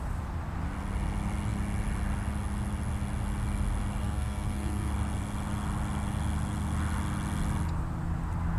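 Low wind rumble on the microphone, with a steady machine hum of several even pitched tones that starts about half a second in and cuts off abruptly about seven and a half seconds in.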